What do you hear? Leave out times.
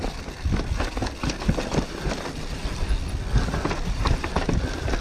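Downhill mountain bike rattling and clattering at speed over roots and rocks, with tyres on loose dirt. There is a dense, continuous run of knocks and frame and drivetrain rattle.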